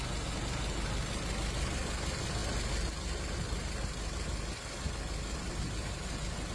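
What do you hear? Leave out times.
Ford Model TT's four-cylinder engine running steadily.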